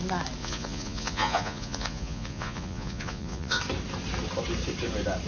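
Fried rice sizzling in a hot pot while it is stirred, with a metal spoon scraping and clicking against the pot and one sharper knock about three and a half seconds in.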